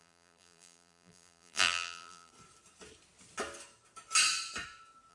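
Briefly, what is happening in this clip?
Pliers clinking and scraping on the steel band clamp and exhaust pipe at a Peugeot 406 silencer.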